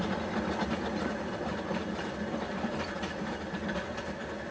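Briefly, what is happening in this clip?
Narrow-gauge steam locomotive, the Garratt K1, running past hauling its coaches, with rapid exhaust beats and steam hiss.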